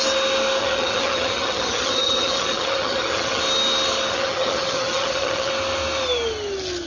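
Deerma VC20 cordless stick vacuum running with its motorised floor brush: a steady rush of air under a high motor whine. About six seconds in the motor winds down, its whine falling steadily in pitch as the sound fades.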